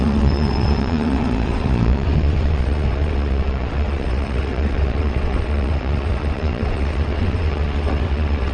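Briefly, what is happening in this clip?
Buses running at a bus station: a steady engine rumble with a low hum.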